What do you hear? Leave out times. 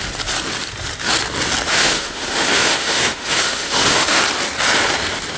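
Dry fallen leaves and soil crunching and rustling as a hand digging tool is worked through leaf litter in quick, irregular scrapes.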